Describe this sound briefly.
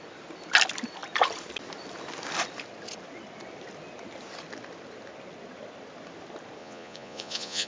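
Shallow river water trickling steadily over stones, with a handful of sharp clicks as pebbles and pottery shards knock together while being picked through by hand.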